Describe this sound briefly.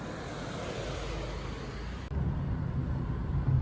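Street ambience.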